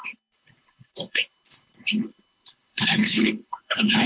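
Cardboard pieces being handled and fitted by hand: a string of light clicks and rustles, a little fuller about three seconds in.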